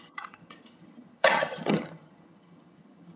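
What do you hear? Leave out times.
Irregular hammer blows and metal clatter as pots, pans and their parts are knocked apart and tossed on a workbench.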